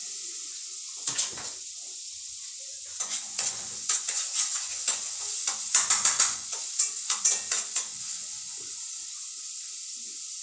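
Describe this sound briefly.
Butter sizzling steadily in an aluminium pot as chopped garlic and spring onions go in.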